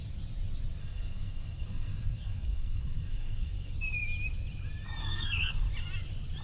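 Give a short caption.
Coyote yips and howls.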